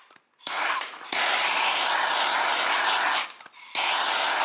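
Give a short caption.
A handheld rotary tool whines at a steady pitch as its burr cuts into pine.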